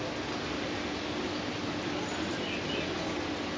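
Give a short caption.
Steady rush of trickling, splashing water from aquarium filters and aerators.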